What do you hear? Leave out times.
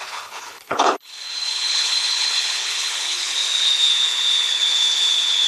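Bosch GTS 254 table saw ripping a pine board lengthwise, heard faintly: after a short knock.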